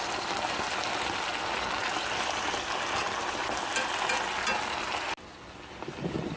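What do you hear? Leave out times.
Chopped bok choy sizzling in a hot pan.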